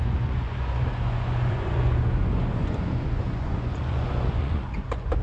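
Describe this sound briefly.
Semi-truck diesel engine idling steadily with a deep, even hum.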